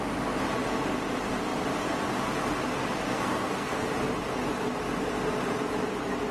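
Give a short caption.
Steady running noise of a rubber-tyred NS93 metro train, heard from inside the passenger car, with a constant low hum under it.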